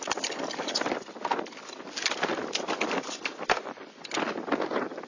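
Cardboard box and polystyrene foam packing being pulled apart and handled: rustling and scraping with a run of short, irregular knocks.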